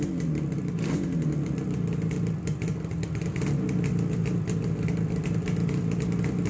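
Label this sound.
motorcycle engine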